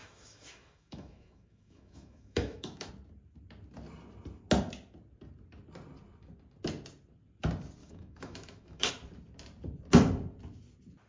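Plastic grille cover of a ceiling exhaust fan being worked loose by hand: a series of sharp plastic clicks and knocks against the ceiling, about six strong ones with lighter ticks between, the loudest near the end.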